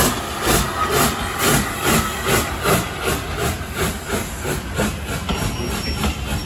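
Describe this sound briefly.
Southern Railway Schools class three-cylinder 4-4-0 steam locomotive No. 30925 Cheltenham pulling away with its train.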